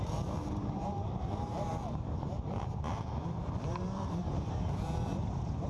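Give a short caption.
A large field of off-road dirt bikes running together, many engines idling and revving at once.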